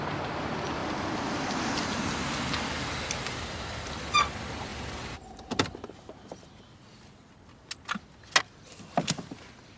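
A Mercedes-Benz car drives up with a steady engine and tyre noise, with a single click about four and a half seconds in. The noise then cuts off abruptly and, inside the car, a few sharp clicks and small knocks follow.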